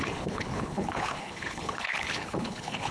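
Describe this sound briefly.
A small boat moving on the water, with splashes and knocks.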